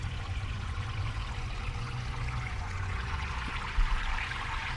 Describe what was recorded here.
round walk, water flow, bells, spoken words ...